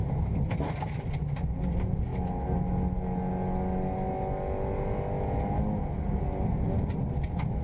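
Škoda Fabia 1.4 rally car at full effort on a gravel stage, heard from inside the cabin: the engine runs hard and climbs in pitch, then drops at a gearchange about five and a half seconds in. Stones crackle against the underbody at moments.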